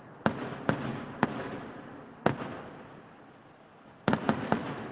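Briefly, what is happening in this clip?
Fireworks display: aerial shells bursting in quick, irregular succession, each bang trailing off in a rolling echo.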